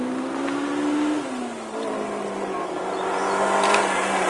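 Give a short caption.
Car engine revving as it approaches.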